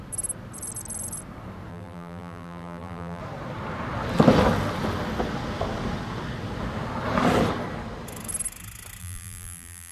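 Time-trial bike's tyres rolling fast on the wooden boards of an indoor velodrome: a steady rumble that swells twice, about four and a half and seven and a half seconds in, as the rider passes close.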